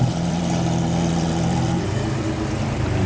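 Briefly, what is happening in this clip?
Lamborghini Aventador's V12 idling, blipped a few times as it pulls away.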